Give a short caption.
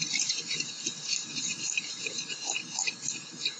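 A utensil scraping and clinking against a stainless steel mixing bowl as thick brownie batter is stirred by hand: irregular light taps over soft scraping.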